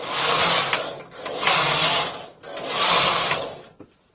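Carriage of a Silver Reed 24-stitch punchcard knitting machine pushed across the needle bed three times, each pass a rattling, clattering run of about a second, with brief pauses between. It is knitting plain stockinette rows with the punchcard locked so it no longer patterns.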